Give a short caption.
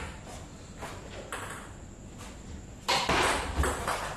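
Table tennis ball clicking back and forth off the paddles and the table during rallies.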